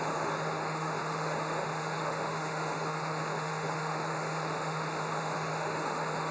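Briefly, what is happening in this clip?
Learjet cabin noise in high-altitude cruise: a steady rush of airflow with a constant low hum underneath.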